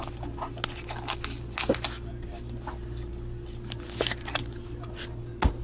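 Trading cards and clear plastic card holders being handled: scattered small clicks and rustles, with one sharper click near the end, over a faint steady hum.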